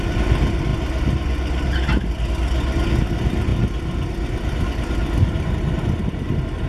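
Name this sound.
truck engine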